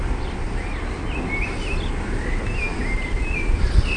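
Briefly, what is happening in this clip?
Sabiá (a thrush) singing a string of short whistled phrases with quick downward slurs. Under it runs a low rumble on the microphone.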